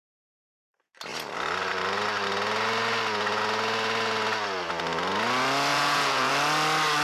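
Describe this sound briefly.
Homelite string trimmer's two-stroke engine, fuelled mostly with thick soybean vegetable oil and choked nearly full, running loudly after a short rattling burst and a brief gap.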